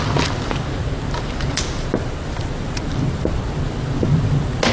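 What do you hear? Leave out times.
Viking axe chopping into wood, splitting a stump for firewood.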